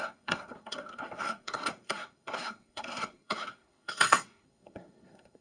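Steel hand tool scraping slag off a fresh arc-weld bead on a steel angle, in quick back-and-forth strokes about two a second with a faint metallic ring. The strokes stop about four and a half seconds in after one louder stroke, and a few faint clicks follow.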